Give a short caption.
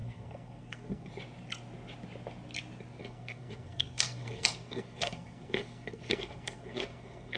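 Close-miked crunching and chewing of raw baby carrots dipped in hummus.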